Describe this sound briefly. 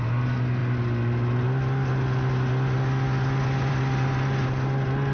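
Snowmobile engine running steadily under way.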